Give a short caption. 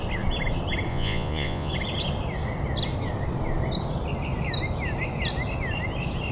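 Many small birds chirping continuously in a dense chorus of short, quick calls, over a steady low background noise.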